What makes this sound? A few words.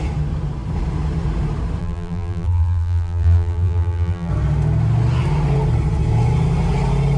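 car engine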